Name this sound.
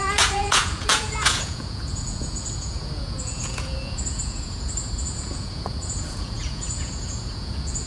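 rifle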